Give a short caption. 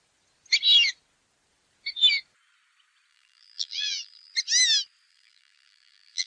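Fulvous whistling ducks calling with high, squeaky whistles.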